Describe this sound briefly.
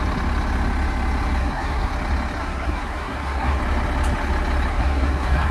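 Diesel engines of heavy earthmoving machines (wheel loaders and a crawler bulldozer) running steadily.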